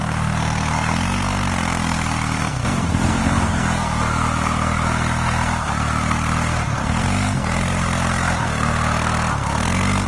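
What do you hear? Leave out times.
ATV engine held at high revs during a burnout, its rear wheels shod with car tyres spinning in place on pavement. A steady engine note dips and recovers now and then, over a constant hiss of tyre scrub.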